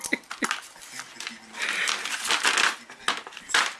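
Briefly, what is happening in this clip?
Hard plastic cat track toy being knocked and shoved across a wooden floor by two puppies nosing into it: a run of irregular sharp clicks and clacks.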